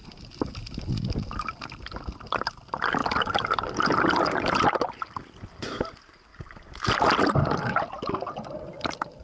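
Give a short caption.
Water gurgling and bubbling around an underwater camera during a spearfishing dive, coming in loud surges with quieter stretches between.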